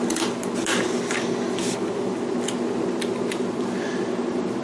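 Paper stickers and planner pages being handled as a date-cover sticker is peeled from its sheet and pressed onto a page: light paper rustles and small clicks and taps, the sharpest just under a second in, then a few soft ticks. A steady low hum runs underneath.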